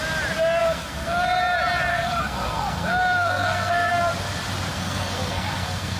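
Shouts and calls from a group of people across the field, several voices overlapping in drawn-out, rising-and-falling yells for the first four seconds, over a low steady rumble.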